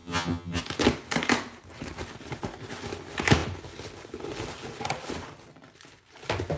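Cardboard shipping box and its packing being torn open by hand: irregular tearing, crinkling and rustling.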